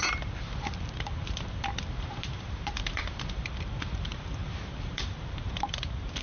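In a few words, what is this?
knife cutting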